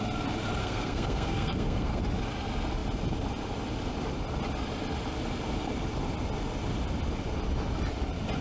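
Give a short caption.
Suzuki V-Strom 650's V-twin engine running steadily while the motorcycle rides over a gravel road, with tyre and road noise underneath.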